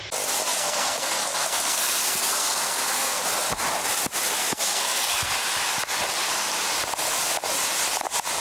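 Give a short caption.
Heavy rain pouring down, a steady dense hiss.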